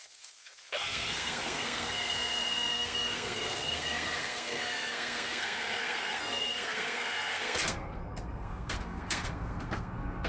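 Milwaukee Fuel cordless leaf blower spinning up with a rising whine about half a second in, then blowing steadily into the generator's alternator head to clean dirt out of it. It cuts off about seven seconds in and is followed by a sharp knock and a few clicks.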